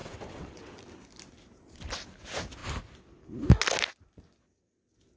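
Close handling noise: rustling and crunching with a few sharp knocks as a phone camera is moved in close over the jewelry and fabric, the loudest knock a little before four seconds in. The sound then cuts out abruptly to silence.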